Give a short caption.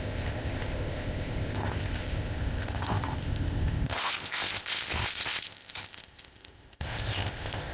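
A car tyre slowly rolling over objects on asphalt and crushing them: repeated cracks and crunches over a low rumble from the tyre.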